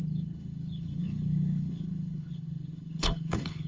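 A shot from a traditional bow: the string snaps sharply on release, and about a quarter second later the wooden arrow strikes the target with a second, softer thud.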